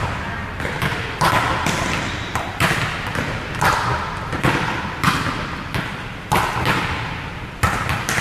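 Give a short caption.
A volleyball being hit back and forth.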